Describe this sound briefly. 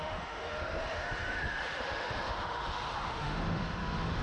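Radio-controlled model boat's motor running under way, a steady pitched drone over the hiss of spray from the hull.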